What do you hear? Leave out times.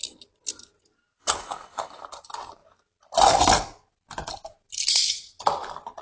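Small handling sounds of a die-cast toy car and its cardboard box.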